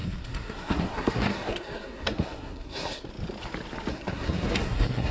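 Wind buffeting the microphone over the rumble and irregular clicking and rattling of a mountain bike on a rough singletrack trail. It eases off for a couple of seconds midway, then picks up again.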